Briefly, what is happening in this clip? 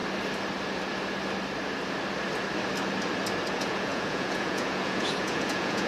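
Steady rain, a continuous even hiss, over a faint constant low hum.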